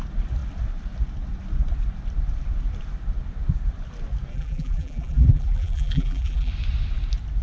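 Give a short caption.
Wind buffeting the microphone over open water, a steady low rumble.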